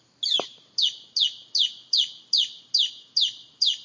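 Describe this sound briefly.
Northern mockingbird singing at night, running through a string of different phrases and repeating each several times before switching. First come separate single notes.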